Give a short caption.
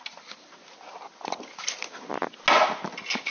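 Electrical tape on a car's wiring harness being cut with a hobby knife and pulled away to free a clip: a run of small crackles and tearing sounds.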